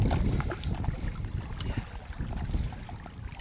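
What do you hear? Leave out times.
Wind buffeting the microphone in gusts, with splashing at the water's surface as a hooked trout thrashes near the bank.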